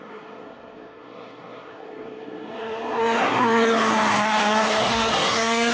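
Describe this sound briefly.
Ford Cosworth DFL 90° V8 of a Tiga GC289 Group C2 racing car running hard on track, its pitch climbing as it accelerates.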